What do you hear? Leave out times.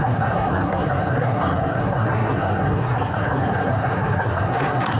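Emergency vehicle siren sounding.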